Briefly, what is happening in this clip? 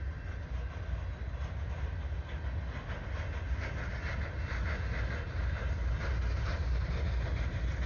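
Loaded freight train flatcars rolling past close by: a steady low rumble of steel wheels on the rails with clickety-clack over the joints.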